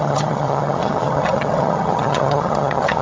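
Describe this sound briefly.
Thin twigs clicking and snapping now and then as they are woven by hand through a stick frame.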